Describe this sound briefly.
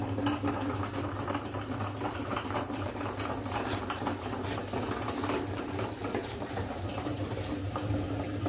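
Motor-driven meat grinder running steadily with a low hum. Its auger crushes and grinds coated ice cream bars, with a dense crackle of small clicks as the coating breaks.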